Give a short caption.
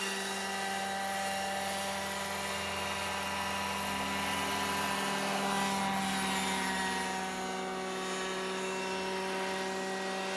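Vario scale Dauphin RC helicopter in flight, its engine and rotors whining steadily. The upper tones drift up and down in pitch and the sound swells and fades a little as it passes and turns.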